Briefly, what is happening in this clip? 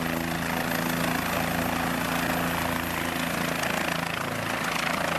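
Bell 407 helicopter's main rotor and turbine engine running at lift-off power as it lifts off and hovers: a steady loud rotor and engine sound with a held hum underneath.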